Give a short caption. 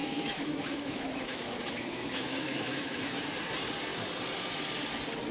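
Onboard sound of an RC drift car in a tandem drift: the hard drift tyres hiss and squeal as they slide sideways across the smooth floor, over a thin whine from the electric motor.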